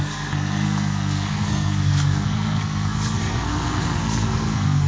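Lifted off-road pickup truck's engine revving up at the start, then running hard under load as the truck crawls up a rutted, rocky dirt slope, its pitch wavering slightly.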